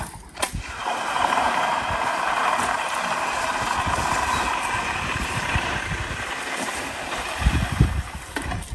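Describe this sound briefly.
Bull float sliding over a freshly poured, still-wet concrete slab.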